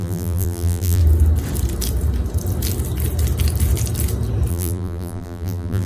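Soft squishing of a moist chicken-and-bread cutlet mixture being scooped from a steel bowl and rolled between oiled hands, with scattered faint clicks, over a low steady hum.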